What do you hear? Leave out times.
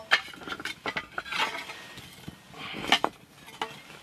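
Metal utensil clinking, tapping and scraping against cast-iron cookware over a campfire: an irregular run of sharp clinks, some ringing briefly.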